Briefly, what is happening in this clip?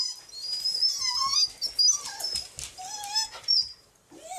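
Small dog whining in high-pitched, wavering whimpers that rise and fall.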